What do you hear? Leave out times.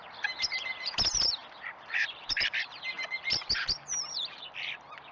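A flock of European starlings chattering.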